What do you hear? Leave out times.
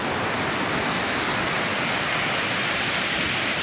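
Ocean surf breaking on a sandy beach in a rough sea, a continuous wash that swells and eases.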